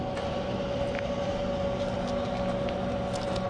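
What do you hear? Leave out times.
Steady mechanical hum with a few held tones over an even rushing noise, from the big hydroelectric dam's powerhouse and water; a few faint crunches of footsteps on gravel.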